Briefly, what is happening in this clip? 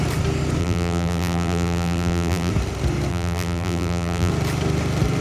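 Honda CBR150R's single-cylinder four-stroke engine running at steady revs while riding, with wind rushing over the camera.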